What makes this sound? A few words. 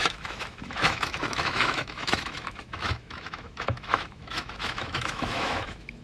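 aluminium foil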